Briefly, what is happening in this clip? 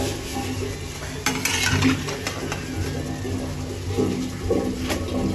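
Puri frying in hot oil in an iron kadhai, the oil sizzling, while a steel spatula scrapes against the pan and lifts the puri out.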